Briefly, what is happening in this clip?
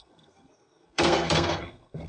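A metal kadai and utensils clinking, knocking and scraping as curry is tipped and scraped out of the pan onto a ceramic plate. It starts with a quick run of clinks.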